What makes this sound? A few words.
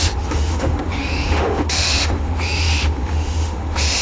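owlet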